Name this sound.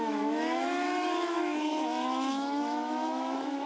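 motorcycle engine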